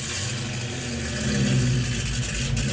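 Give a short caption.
Chevrolet LS3 V8 in a 1968 Camaro, running at idle with small rises and falls in pitch now and then.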